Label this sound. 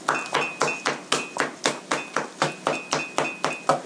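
knife tapping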